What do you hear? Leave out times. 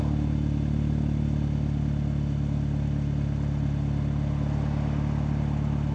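Audi S3 8V's tuned 2.0-litre turbocharged four-cylinder, fitted with an Integrated Engineering cold air intake, turbo inlet and downpipe, idling steadily.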